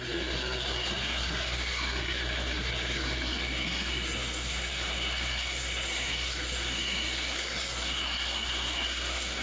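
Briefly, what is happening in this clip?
Electric animal clippers buzzing steadily as they trim a cow's tail hair, over a steady low hum.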